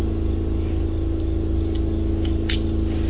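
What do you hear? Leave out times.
Steady low electrical hum with a thin constant high-pitched tone over it, and a few small sharp clicks as plastic connector leads are plugged into an RC receiver and handled.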